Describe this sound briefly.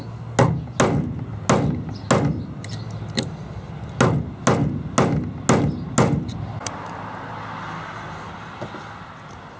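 Hammer striking a steel pin punch in bursts of quick, sharp blows, driving the pin out of a Dodge NV4500 shifter stub.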